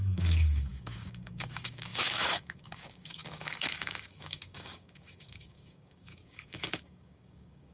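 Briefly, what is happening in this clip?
Small plastic and foil toy packaging being torn open and crinkled by hand, in a series of short tears and crinkles.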